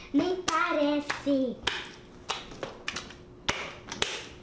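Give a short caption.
Hands patting and pressing a large mass of slime down onto a plastic sheet.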